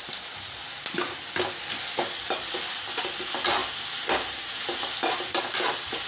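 Onions and chopped tomatoes frying in oil in a nonstick kadai while a spatula stirs them: a steady sizzle with irregular clicks and scrapes of the spatula against the pan.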